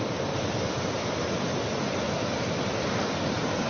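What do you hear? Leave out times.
River water rushing down a series of rocky cascades of a waterfall, a steady, unbroken wash of whitewater.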